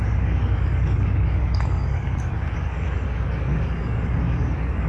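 Toyota Yaris VVT-i four-cylinder petrol engine idling steadily, now running on a new ignition coil for cylinder 4 and a fresh set of spark plugs after a misfire.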